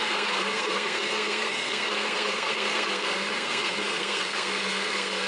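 A personal bullet-style blender's motor switching on suddenly and running steadily, its blades whirring through fermented scotch bonnet chilli mash and coriander as it purées them into a smooth hot sauce.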